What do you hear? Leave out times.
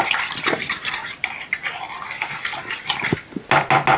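A spoon stirring warm milk with sugar and yeast in a bowl: soft liquid swishing.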